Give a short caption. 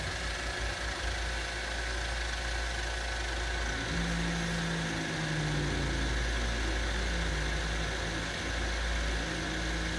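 Shop vacuum running, its hose nozzle sucking metal chips off a milling machine's vise and table.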